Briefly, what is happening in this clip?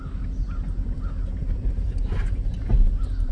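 Ford Ranger pickup driving slowly up a rough dirt trail, heard from inside the cab: a steady low rumble of engine and tyres.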